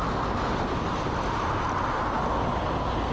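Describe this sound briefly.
Steady rush of wind on the microphone mixed with the road and traffic noise of a vehicle driving through city traffic.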